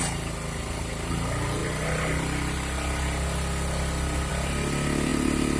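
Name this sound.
motorcycle engine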